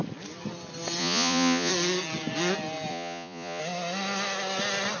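KTM 50 minibike's small single-cylinder two-stroke engine revving around the track, its pitch climbing and falling several times from about a second in.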